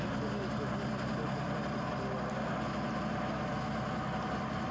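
Tatra 813 8x8 truck's diesel engine running steadily under load as the truck crawls over rough sandy ground, a deep, even drone.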